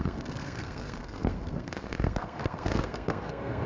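A quick, irregular run of sharp cracks and pops over a steady background noise, thickest between about one and a half and three and a half seconds in.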